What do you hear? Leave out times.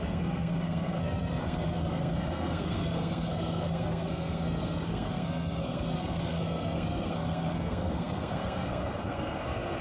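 Boeing 737 jet engines running at taxi power, growing louder as the airliner approaches, over the steady hiss of water-cannon spray.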